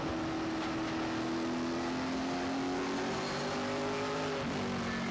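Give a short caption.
Late model race car's V8 engine, loud from inside the cockpit, running hard at racing speed. Its pitch sags and climbs again a couple of times as the throttle is lifted into the turns and reapplied.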